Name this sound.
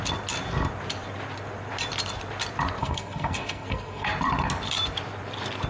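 vise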